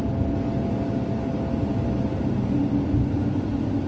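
Steady road noise inside a car's cabin at highway speed: a constant low rumble of tyres and engine.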